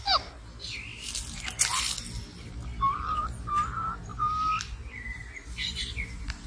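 A falling whistle, then a quick run of three short high chirps and one higher note, with brief scratchy crunching noises in between.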